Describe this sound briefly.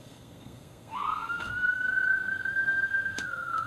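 An emergency-vehicle siren wailing.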